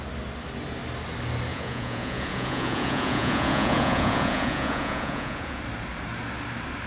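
Outdoor background noise over a steady low hum: a broad rush swells to a peak about four seconds in, then fades away.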